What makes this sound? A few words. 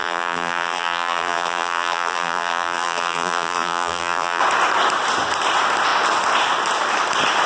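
applause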